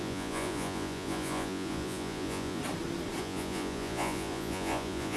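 Felt-tip marker writing on paper: a run of faint, short scratchy strokes as letters are drawn.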